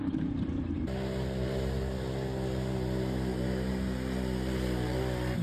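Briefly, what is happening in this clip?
Can-Am Renegade 1000 XMR ATV's V-twin engine revving hard on a mud drag run.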